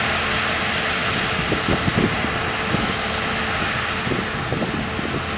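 Claas Lexion 770 TT combine harvester running at work while cutting wheat: a steady machine hum with a broad rushing noise. A few brief low bumps come about two seconds in and again near the fifth second.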